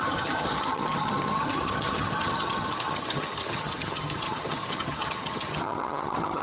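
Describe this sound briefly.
Sound-equipped Hornby Princess Coronation Class model steam locomotive playing SWD's Princess Coronation DCC steam sound through a small flat speaker in the tender: the steady beat of exhaust chuffs.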